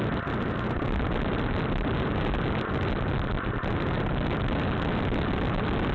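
Motorcycle under way at road speed: engine and heavy wind rush on the microphone blend into a loud, steady noise.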